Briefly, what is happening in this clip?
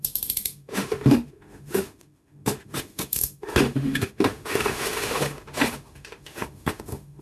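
Unboxing a plastic model kit by hand: plastic sprue bags crinkling and rustling, paper and cardboard handled.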